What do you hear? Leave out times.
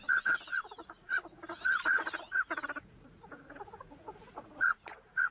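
Northern pintail ducks calling: short whistled calls repeated in quick clusters of two to four, broken by a few longer, louder bursts of calling.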